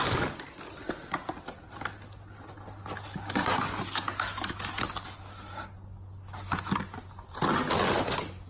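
Brown paper bag rustling and crinkling as a hand rummages in it, with a small cardboard box being handled and its flaps opened, giving scattered clicks and taps. The rustling comes in three bursts: at the start, about three and a half seconds in and about seven and a half seconds in.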